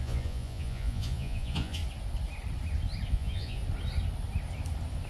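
Breeze buffeting the microphone as a steady low rumble, with scattered short, high bird chirps over it.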